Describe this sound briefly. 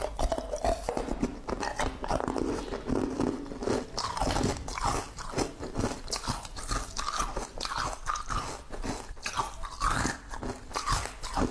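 Close-miked biting and chewing of hard frozen matcha ice: a dense, continuous run of sharp cracks and crunches as the slabs break between the teeth.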